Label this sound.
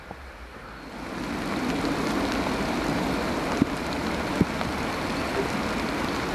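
rain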